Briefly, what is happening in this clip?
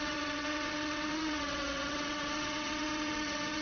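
Bosch 36V cordless drill running continuously as it bores into a brick.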